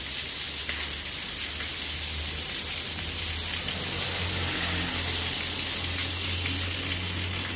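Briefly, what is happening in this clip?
Heavy rain pouring onto a wet road and pavement: a steady hiss.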